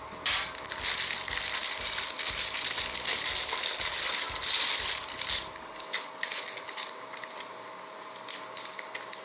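Thin clear plastic packaging crinkling loudly as it is handled, most strongly from about a half to five and a half seconds in, then softer rustles and light clicks.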